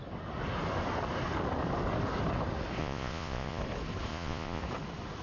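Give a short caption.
Wind rushing over the microphone of a motor scooter on the move, over a low rumble of road and engine.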